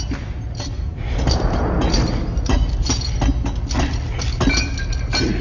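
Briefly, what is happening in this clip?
Heavy steel chains clinking and rattling as men climb them hand over hand, with many sharp metallic clinks over a steady low drone.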